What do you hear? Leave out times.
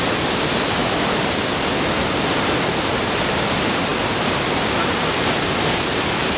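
Waterfall with turbulent, churning river water pouring over rock: a loud, steady rush of white water.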